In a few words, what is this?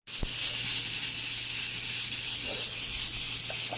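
frying fat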